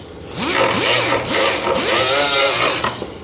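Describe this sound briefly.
Power grinder grinding down cured fibreglass mat and resin on a car hood. Its whine wavers up and down as the disc bites and eases, and it breaks off briefly several times.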